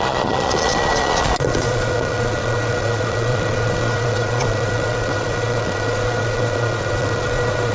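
Light clicks and taps of metal tools, tweezers and soldering iron, working on a circuit board. About one and a half seconds in this gives way to a steady electrical hum with a few faint constant whining tones.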